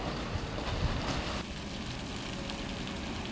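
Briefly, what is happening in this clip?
Kobelco hydraulic excavator running steadily at work.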